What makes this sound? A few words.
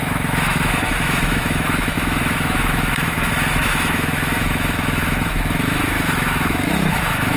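motorcycle engine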